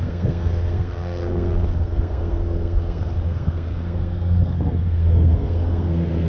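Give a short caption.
An engine runs steadily with a low, even hum, under irregular knocks and thumps.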